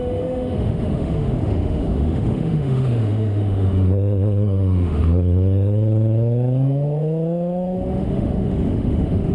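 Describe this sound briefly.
Audi R8's V10 engine driven hard through an autocross run, its note climbing and falling with the throttle.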